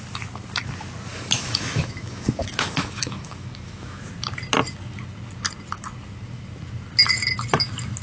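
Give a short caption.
A cat crunching dry kibble: irregular crunches and chewing.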